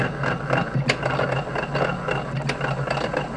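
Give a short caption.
Metal lathe running under cut, turning a 1144 steel bar and breaking the chips into short pieces, with dense fine clicking over a steady mechanical drone. The lathe's geartrain is audibly worn, having been damaged during this job.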